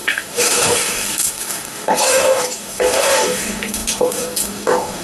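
Fried onions scraped out of a tilted pan into a saucepan of simmering stock: a scraping hiss, broken by about five ringing metal clanks from the second second on.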